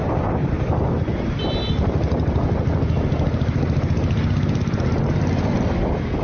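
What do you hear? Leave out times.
Steady road traffic noise with vehicle horns honking.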